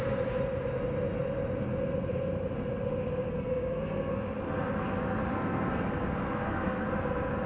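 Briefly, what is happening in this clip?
Steady machinery drone from a moored river cruise ship's generators: a constant hum with a low rumble under it, unchanging in level.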